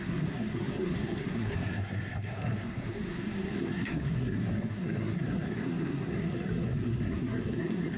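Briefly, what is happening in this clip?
Underwater wet stick welding heard through a camera in the water: a steady, muffled, rumbling bubbling from the arc and the diver's exhaust bubbles.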